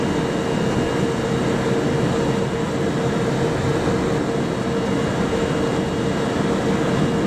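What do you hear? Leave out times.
JR Freight EF64 1000-series DC electric locomotive standing still with its onboard equipment running. The cooling blowers and auxiliary machinery give a steady hum over a constant hiss.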